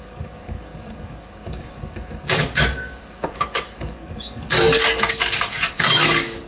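A knock against a stainless steel mixing bowl about two and a half seconds in leaves a short ring. Then comes a loud crinkling of a plastic bag of flour being handled, in two stretches near the end.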